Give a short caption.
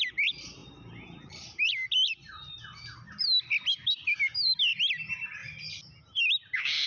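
Oriental magpie-robin singing: a rapid, varied run of loud whistles and chirps in phrases, broken by a few short pauses.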